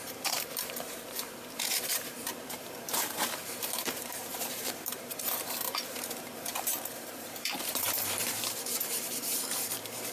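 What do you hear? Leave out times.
Relacing a Mizuno baseball glove: scattered clicks and clinks of a metal lacing tool, with leather lace rubbing as it is pulled through the glove's lace holes.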